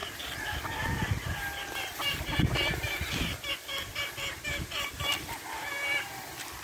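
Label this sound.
rooster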